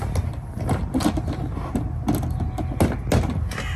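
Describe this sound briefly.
Sharp clicks and knocks from things being handled on a table.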